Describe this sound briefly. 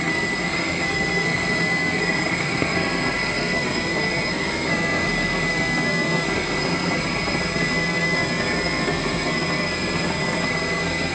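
Steady drone of a helicopter's engine and rotor, with constant high-pitched whines over a low hum.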